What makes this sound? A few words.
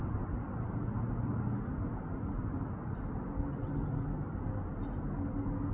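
traffic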